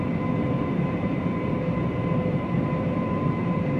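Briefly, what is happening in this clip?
A light rail car standing at a platform, its onboard equipment giving a steady hum: a constant high-pitched whine over a low rumble, heard from inside the car.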